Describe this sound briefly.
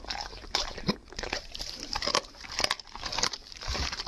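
German Shepherd chewing and biting into a roasted meat joint, close to a clip-on microphone: an irregular stream of quick crunching bites and chews throughout.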